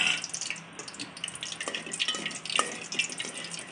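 Whole spices (cloves, cinnamon and cardamom) sizzling and crackling in hot ghee in an aluminium pot, stirred with a spoon.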